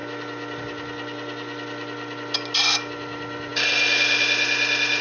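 Work Sharp benchtop sharpener's motor running with a steady hum, spinning its coarse sandpaper glass wheel. A brief scrape comes near the middle. About two-thirds of the way in, a dull chisel's edge meets the wheel and a loud, steady grinding hiss starts.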